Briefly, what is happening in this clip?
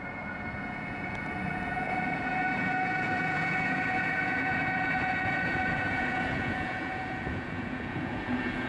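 A PKP Intercity Siemens Taurus (EU44) electric locomotive and its Intercity passenger coaches passing at speed: a loud, steady rolling of wheels on rail.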